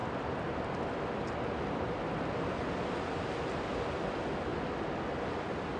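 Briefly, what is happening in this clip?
Car ferry Mega Andrea passing close at harbour speed: a steady low hum from its machinery under a broad hiss of wind and water.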